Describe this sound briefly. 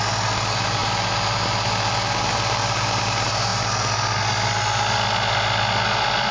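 Induction motor with Duyunov 'Slavyanka' combined windings running at about 3200 rpm: a steady electric hum with a whine and broad whirring noise.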